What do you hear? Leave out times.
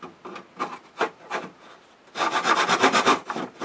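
Hand saw cutting a 45-degree angle through pine trim in a plastic miter box: a few light taps as the saw is set in the slot.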